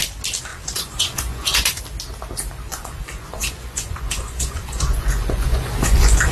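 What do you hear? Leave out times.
Pomeranian gnawing a duck cartilage-bone chew treat: irregular sharp crunches and clicks of teeth on bone.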